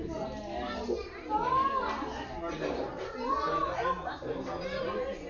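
Indistinct chatter of several people, children's voices among them, with a couple of high rising-and-falling calls about two and three and a half seconds in.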